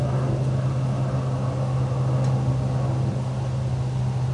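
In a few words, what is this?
engine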